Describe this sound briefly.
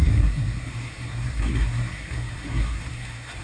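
Wind and water noise aboard a small boat on choppy sea: an uneven low rumble that rises and falls, with a couple of brief knocks.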